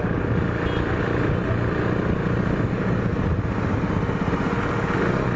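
Motorcycle engine running steadily while riding, with steady road and wind noise.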